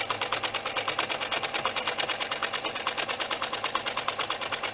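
Sewing machine running at a steady speed, its needle mechanism clattering in a rapid, even rhythm of stitches.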